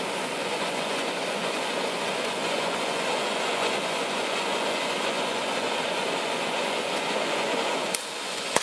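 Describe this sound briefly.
Miracle Fireworks Eliza Elephant ground fountain hissing steadily as it sprays a column of sparks.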